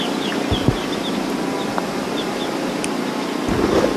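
Small birds chirping repeatedly over a steady background hush. About a second in comes a single soft tap, the putter striking the golf ball on a par putt.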